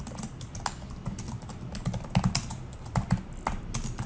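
Typing on a computer keyboard: a run of quick, irregular keystrokes that grow denser and louder about halfway through.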